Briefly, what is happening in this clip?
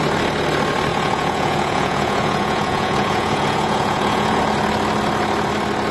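Fiat 180-90 tractor's freshly rebuilt six-cylinder turbo diesel idling steadily, heard close at the open engine bay.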